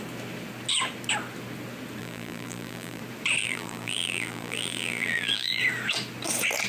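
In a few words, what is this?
puppy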